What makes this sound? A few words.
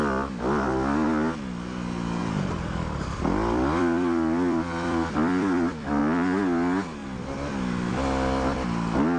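dirt bike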